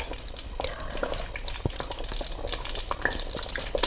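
Soft irregular smacking and clicking mouth sounds of someone tasting peanut sauce to check it for salt.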